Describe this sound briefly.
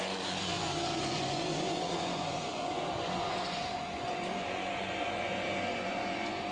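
Japanese level-crossing warning bell ringing steadily while the crossing is closed.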